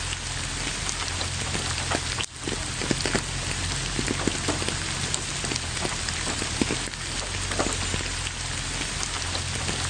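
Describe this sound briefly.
Steady heavy rain falling on surfaces, a dense even hiss full of individual drop patter, that cuts out for an instant several times.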